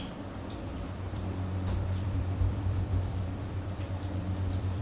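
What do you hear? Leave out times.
Patties frying in oil in a pan on the stove: a steady sizzle with scattered small pops, over a low steady hum.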